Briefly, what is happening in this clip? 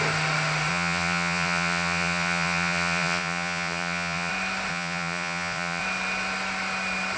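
Creality 10W Falcon laser module engraving stainless steel: a steady hum and hiss of its cooling fan and air-assist pump.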